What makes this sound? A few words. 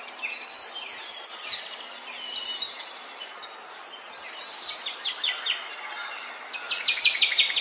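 bird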